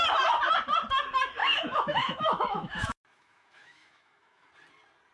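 Loud, hearty laughter that cuts off suddenly about two and a half seconds in, followed by only faint sounds.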